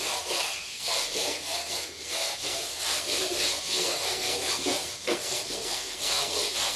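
Whiteboard duster wiping marker writing off a whiteboard: a faint run of quick back-and-forth rubbing strokes.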